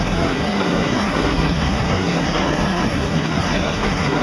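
Steady, loud running noise of a water-ride boat travelling along its course, heard from on board.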